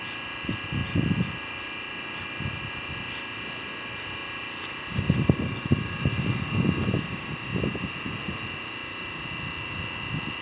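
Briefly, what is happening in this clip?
Plywood panels and wooden drawer parts being handled and set down against a wall: scattered knocks.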